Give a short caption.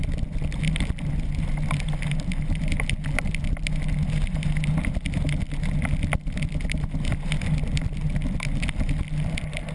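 Jet ski engine droning steadily while it tows the sailing kayak through rough water, mixed with wind noise and spray and rain spattering.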